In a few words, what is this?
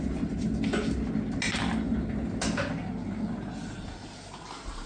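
cat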